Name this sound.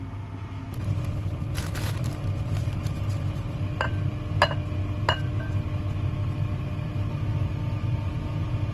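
kitchen appliance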